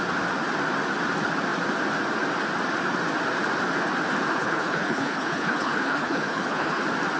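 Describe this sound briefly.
Steady rain falling on a garden lawn, a leafy shrub and a wooden fence, an even, unbroken patter.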